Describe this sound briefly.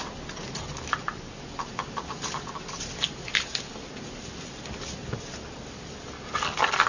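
A kitten playing with toys: irregular rustles, scratches and small clicks as it paws and bites at a plastic ball-track toy and a feather lure on a string, with a few louder rustling bursts.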